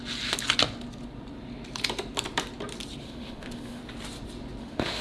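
Scattered light clicks and taps of hands handling a plastic headlight housing and a strip of butyl headlight resealing tape, with a denser cluster of handling noise near the end.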